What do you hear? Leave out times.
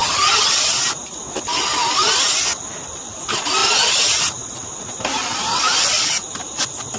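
Cordless drill/driver backing screws out of weathered wooden deck boards.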